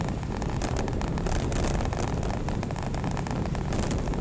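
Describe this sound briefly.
Riding a Honda Revo FI underbone motorcycle in a pack of motorcycles: steady wind buffeting on the microphone over engine and road noise, with frequent short gusts.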